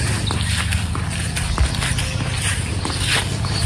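Footsteps of a person walking on a grass lawn, light regular steps about two a second, over a steady low rumble, with one sharper click a little under two seconds in.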